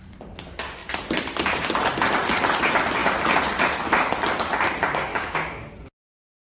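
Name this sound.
applause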